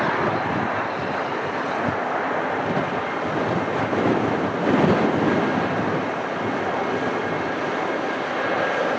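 A Boeing 717-200's two rear-mounted Rolls-Royce BR715 turbofans running at low taxi thrust: a steady rushing jet noise that swells briefly about five seconds in.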